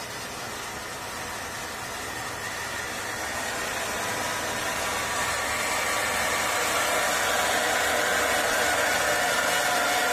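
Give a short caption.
Gas boiler heat exchanger running on domestic hot water with the burner ramping up: a hissing rush that grows steadily louder.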